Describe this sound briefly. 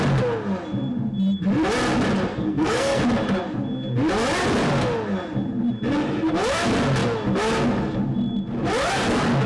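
Lamborghini Aventador SVJ's V12 being revved hard while the car stands still: about eight sharp blips of the throttle, each climbing quickly in pitch and falling back to idle.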